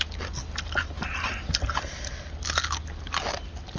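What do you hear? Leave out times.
A person chewing crunchy food close to the microphone: a run of quick, crisp crunches with a few louder ones, over a steady low hum.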